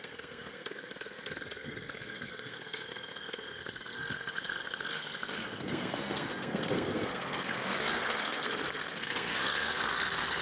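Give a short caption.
Small engine of a homemade three-wheeled trike running as it drives past.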